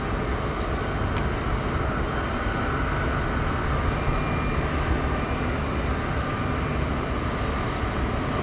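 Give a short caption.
Steady outdoor background rumble with a low hum underneath, the ambient noise of a town and harbour heard from afar; faint short high chirps come and go a few times.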